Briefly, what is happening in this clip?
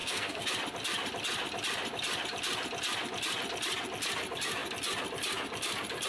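Old black 22 HP diesel engine running steadily, its even, rapid beat unchanging throughout.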